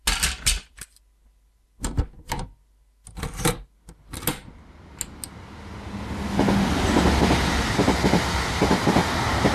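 A few separate clicks and knocks, then a train's running noise fades in about five and a half seconds in: a steady rush with wheel knocks over the rails.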